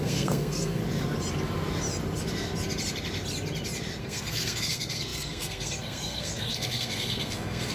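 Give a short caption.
Small caged birds chirping in short, scattered calls over a steady low background rumble.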